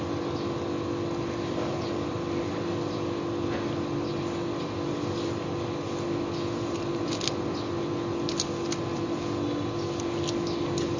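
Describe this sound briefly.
Kittens chewing shrimp shells: faint small crunching clicks over a steady background hum.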